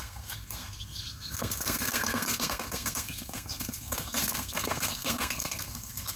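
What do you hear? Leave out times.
Hands splashing and squelching in shallow muddy water while groping for stranded fish.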